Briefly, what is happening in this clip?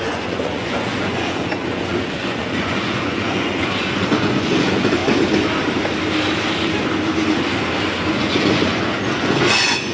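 Loaded covered hopper cars of a freight grain train rolling past, wheels clicking over rail joints.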